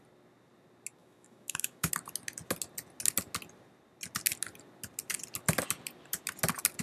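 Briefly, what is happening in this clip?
Typing on a computer keyboard: uneven bursts of rapid keystrokes with short pauses between them.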